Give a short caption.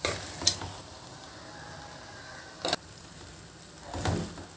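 A metal spoon scrapes and knocks against a steel pan of chicken biryani rice as it is stirred: four separate strokes over a faint hiss of frying.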